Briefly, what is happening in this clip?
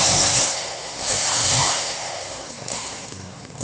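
Two-stroke chainsaw cutting through a fallen tree trunk, held at steady high revs.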